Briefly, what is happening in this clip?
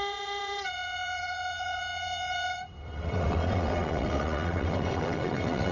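Vossloh Euro 4000 diesel locomotive hauling a loaded timber train: a low engine rumble grows louder as it approaches.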